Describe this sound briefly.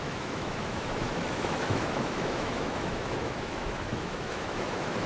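Ocean waves and surf: a steady, even rush of sea noise that swells gently now and then, with some wind.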